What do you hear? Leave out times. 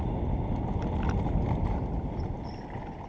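Wind rumbling on a helmet-mounted microphone together with mountain bike tyres rolling over a dirt trail, with scattered small clicks and rattles.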